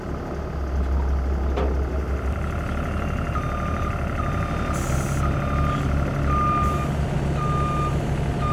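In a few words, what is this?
back-up alarm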